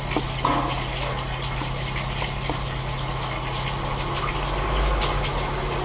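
Caustic soda and xanthan gum solution being stirred by a gloved hand in a stainless steel bowl, the liquid swirling, over a steady low hum.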